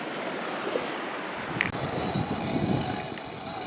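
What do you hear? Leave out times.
Dry twigs snapping and clicking as kindling is broken and packed into a small wood-burning camp stove, over a steady rush of wind.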